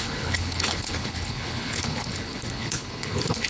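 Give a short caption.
Plastic oxygen-sensor wiring connector being worked by a gloved hand, making small irregular clicks and rattles as it is pushed and wiggled without latching. It will not seat because a piece of the old plug is stuck in the mating half. A low steady hum runs underneath.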